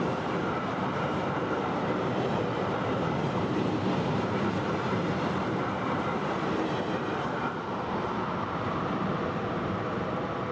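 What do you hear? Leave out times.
Freight train of empty car-transporter wagons, hauled by an electric locomotive, passing over a level crossing.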